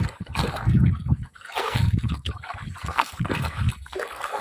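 Shallow water sloshing and splashing in irregular surges around a person wading and working a set fishing line.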